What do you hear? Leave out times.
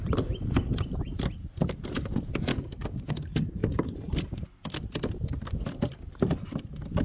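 Irregular clicks and knocks of a fishing rod and a small landed fish being handled on a plastic kayak.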